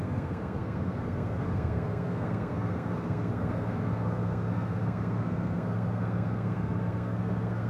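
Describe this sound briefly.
Engine and road noise of a vehicle descending a mountain highway, heard from inside the cab. It is a steady low engine hum whose pitch shifts a few times.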